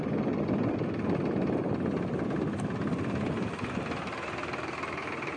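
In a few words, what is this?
tractor engine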